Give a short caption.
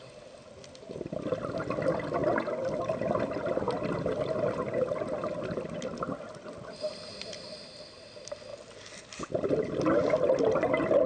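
Scuba diver breathing through a regulator underwater: three long bubbling exhalations.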